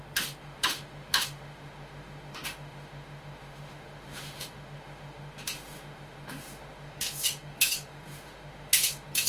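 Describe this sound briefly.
Metal spatulas striking and chopping on a rolled-ice-cream cold plate: irregular sharp clacks, sometimes several in quick succession, over a steady low hum.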